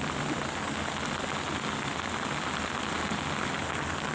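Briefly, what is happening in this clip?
Heavy monsoon rain pouring steadily, a dense even hiss of drops on wet ground and water.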